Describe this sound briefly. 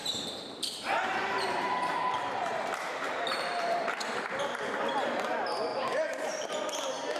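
Basketball being dribbled on a hardwood court amid overlapping shouts and calls from players and benches, echoing in a large gym.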